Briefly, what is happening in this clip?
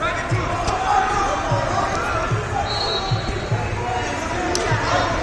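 Busy wrestling-tournament hall: many voices shouting and talking, echoing in the large room, with a dozen or so short, high whistle blasts from referees scattered through. Frequent dull thumps from bodies and feet on the mats run underneath.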